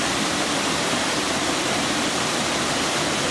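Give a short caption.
A waterfall on a river rushing steadily and loudly, with no break or change.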